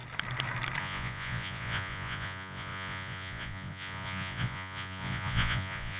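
Skis running through deep powder snow: a steady rushing hiss with wind on the microphone, scattered small clicks, and a couple of louder knocks near the end.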